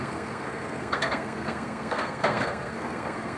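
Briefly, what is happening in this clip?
Volvo EC210 excavator's diesel engine running at a steady speed, with repeated short metal clanks and clatters of the bucket and track chain as the thrown track is worked back onto the undercarriage.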